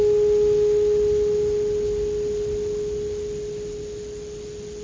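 Metal singing bowl ringing out with one steady, pure tone that slowly dies away.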